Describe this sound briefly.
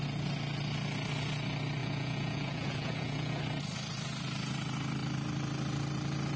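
A vehicle's engine running while driving along a road, with a steady hum under a haze of road noise.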